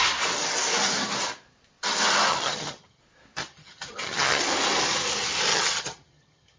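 Notched trowel scraping through wet thinset mortar on a wooden subfloor, combing it into uniform ridges. There are three long strokes, then a short one near the end.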